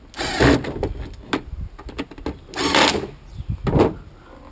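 Plastic parts of a Bissell Powerforce Compact vacuum cleaner being handled and fitted back together: a few short scraping rustles and clicks of plastic, the loudest about three seconds in.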